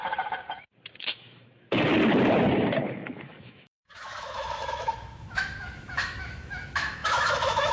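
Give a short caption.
Wild turkey calls.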